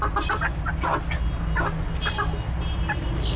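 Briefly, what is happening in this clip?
A flock of domestic chickens clucking.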